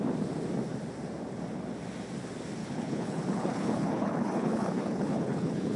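Bow wave rushing and splashing along a tugboat's hull under way, mixed with wind buffeting the phone's microphone; steady, swelling slightly louder near the end.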